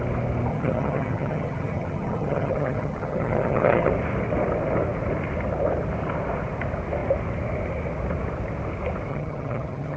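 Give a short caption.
Water splashing and washing against the hull of a small sharpie sailboat under way through light chop, in irregular surges.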